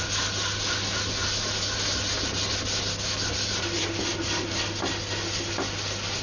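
Wax finish being rubbed by hand into a solid-wood cabinet: a soft, repeated scrubbing of hand or rag on bare wood, over a faint low hum. There are two light knocks a little after halfway.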